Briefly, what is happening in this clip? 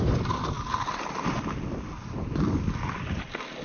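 Skis running through deep powder snow, the hiss of snow and wind on the microphone rising and falling in irregular surges, with a few sharp clicks along the way.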